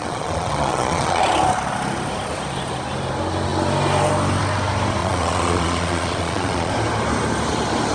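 Busy street traffic: motor vehicles running past, with one engine's low drone building about three seconds in and fading away near the end.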